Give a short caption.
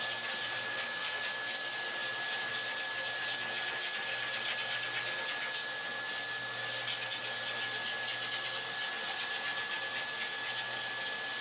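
Pet grooming dryer blowing steadily, with a constant high whine from its motor.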